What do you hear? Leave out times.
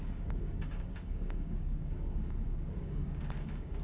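Old Zremb passenger lift car travelling down the shaft: a steady low hum of the ride.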